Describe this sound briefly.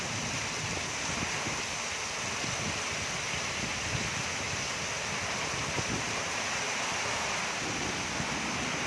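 Heavy tropical downpour: a steady, dense hiss of pouring rain, with gusts of wind buffeting the microphone in irregular low rumbles.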